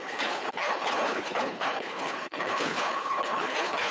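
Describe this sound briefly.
Railway tank wagons of a cement freight train rolling across a steel girder bridge, their wheels clacking irregularly over the rail joints.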